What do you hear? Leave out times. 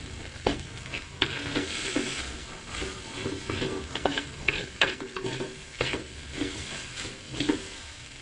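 Basil fried rice sizzling in a large metal wok while a metal spatula stirs and scrapes it.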